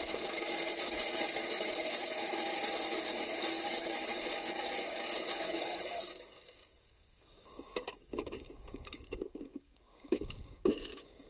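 A barrel deer feeder's 6-volt spinner motor whirs steadily for about six and a half seconds, flinging corn out from under the barrel, then stops suddenly. After it come scattered knocks and rustling, with two sharp clicks near the end.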